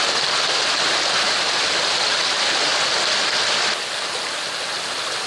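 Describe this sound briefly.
Mountain stream running over rocks: a steady rush of water.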